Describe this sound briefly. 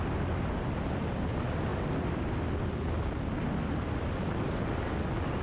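Heavy wind rush on a camera mounted outside a single-engine high-wing plane, with the propeller engine droning steadily underneath, through flight and the landing onto the runway.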